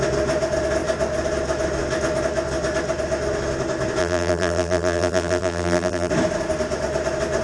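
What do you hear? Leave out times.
Snowmobile two-stroke engine idling steadily as it warms up after a cold start.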